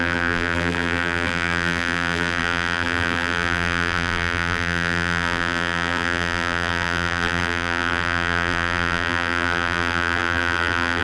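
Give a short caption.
Suzuki V-Strom motorcycle cruising at steady highway speed: a steady rush of wind noise over a low V-twin engine hum.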